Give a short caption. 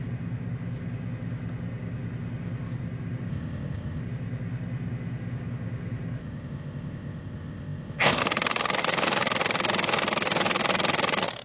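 Cordless impact wrench driving the pusher bolts on a tractor's rear wheel hub to break the hub's wedge loose.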